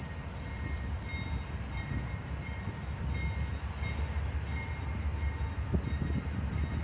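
Norfolk Southern diesel locomotive approaching, its low engine rumble growing steadily louder, with a faint bell ringing about twice a second.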